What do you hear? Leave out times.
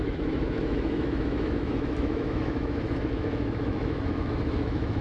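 Diesel-electric freight locomotives with EMD engines, led by an X-class with its 16-567E V16, working a long train toward the listener.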